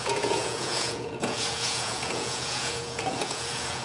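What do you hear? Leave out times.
Red plastic party cups being slid and shuffled rapidly across a wooden tabletop: a continuous scraping, rubbing sound broken by frequent light taps as the cups knock together and are set down.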